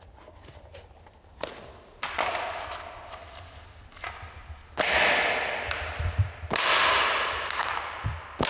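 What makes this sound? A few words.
cracks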